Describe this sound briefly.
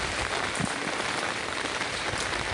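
Steady rain falling.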